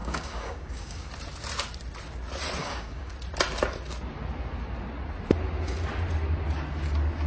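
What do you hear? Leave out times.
Gloved hands scooping and pressing loose potting soil into a gardenia pot, with gritty rustling and crinkling of newspaper.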